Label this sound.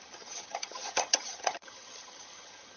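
binding post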